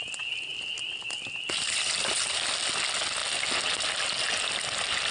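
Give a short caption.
Campfire crackling under a cast-iron skillet, with a thin high tone in the background.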